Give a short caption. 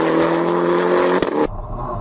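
Rally car engines revving hard and accelerating, the pitch climbing in steps through gear changes.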